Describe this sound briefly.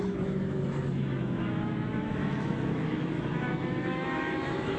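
Racing car engines running together, their overlapping notes rising and falling as the cars accelerate and lift off.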